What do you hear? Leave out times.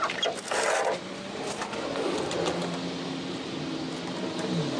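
A motor engine running nearby, its pitch rising and falling again and again as it revs up and down.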